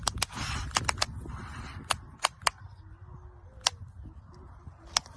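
Long-eared owl snapping its bill in a dozen or more sharp, irregular clicks, the defensive threat display it gives with wings spread, over a low rumble of wind on the microphone.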